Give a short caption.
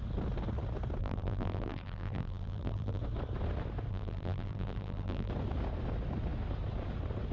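Wind buffeting an action camera's microphone over the steady running of a BMW R 1250 GS boxer-twin engine on a forest track.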